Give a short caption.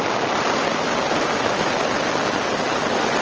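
Storm rain falling steadily, a dense, even hiss that holds at the same level throughout.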